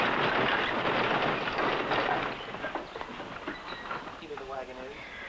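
Horse-drawn wooden freight wagon pulling away: a steady rattle of wheels and hoofbeats that fades over the first half, leaving separate clops that thin out.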